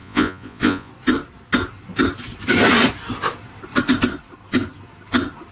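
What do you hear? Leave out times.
Hand letter-carving in Welsh slate: a mallet tapping a steel chisel, each blow chipping slate along a letter.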